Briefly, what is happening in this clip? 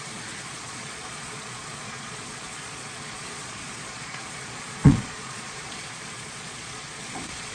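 Food sizzling steadily in a frying pan on a hob.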